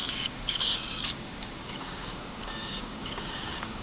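Autofocus motor of a Rokinon 50mm f/1.4 AF lens, picked up by a lavalier microphone placed on the lens, buzzing in a series of short, high-pitched bursts as it drives focus. Its autofocus is noisy.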